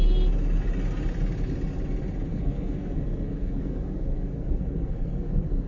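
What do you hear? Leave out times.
Steady road and engine rumble of city traffic heard from a moving vehicle. Vehicle horns beep a few times.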